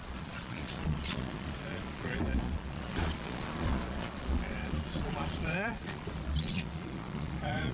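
Log-flume boat travelling along its water channel: a steady rumble of rushing, churning water with a few short knocks.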